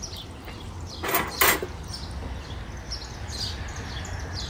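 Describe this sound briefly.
Small birds chirping over and over, short high calls scattered all through, over a low steady background rumble.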